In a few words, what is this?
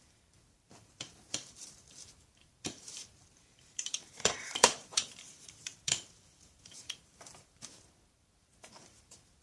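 plastic wrap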